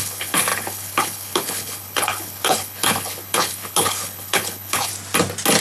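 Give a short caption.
Black slotted spatula knocking and scraping against a stainless steel frying pan while stir-frying minced tofu and bell pepper strips.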